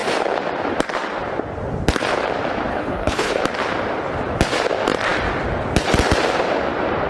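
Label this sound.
fireworks cake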